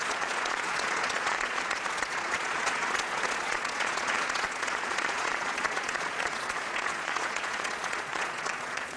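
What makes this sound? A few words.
audience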